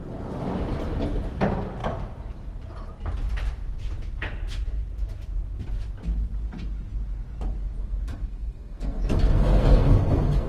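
2007 ZEVA elevator's automatic sliding doors opening, with a few sharp clicks. About nine and a half seconds in, the doors slide shut and a low rumble starts as the car sets off, with a knock near the end.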